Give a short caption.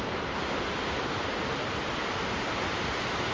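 Ocean surf rushing onto a sand beach: a steady, even wash of breaking waves.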